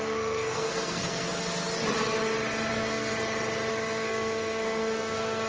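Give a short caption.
Hydraulic wood-shavings bagging baler running, its motor-driven pump giving a steady hum.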